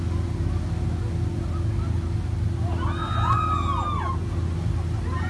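Dolphins whistling: several overlapping rising-and-falling whistles about three seconds in and again near the end, over the boat engine's steady low hum.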